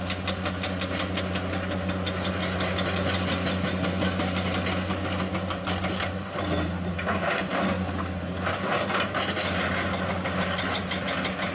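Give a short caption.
Hydraulic rock breaker on a CAT 336D excavator hammering limestone in rapid, continuous blows over the steady running of the excavators' diesel engines.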